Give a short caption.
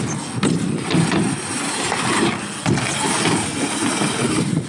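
BMX bike riding a mini ramp: tyres rolling across the ramp surface in repeated swelling passes, with sharp knocks from landings and a few brief squeaks.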